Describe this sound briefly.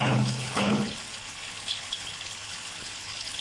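Chicken and freshly added grated courgette sizzling in a frying pan, with a spatula knocking and scraping against the pan as it is stirred.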